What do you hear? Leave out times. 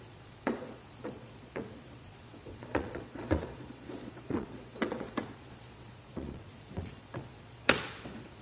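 Hard plastic cover of a rugged rack case being handled and fitted onto the case, with scattered clicks and knocks.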